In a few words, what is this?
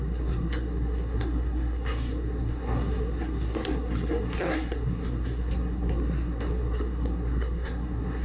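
handling noise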